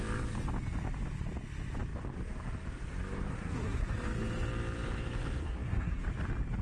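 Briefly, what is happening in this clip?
Wind rumbling on the microphone of a moving scooter, with the scooter's small engine running underneath.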